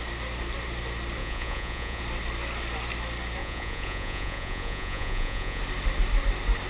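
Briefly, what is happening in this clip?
Whitewater rapids of a river in flood rushing steadily.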